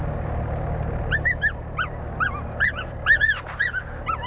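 A young dog whimpering and yipping in distress, about a dozen short high cries that each rise and fall, coming quickly one after another from about a second in, over the steady low drone of the light airplane's running engine heard inside the cabin.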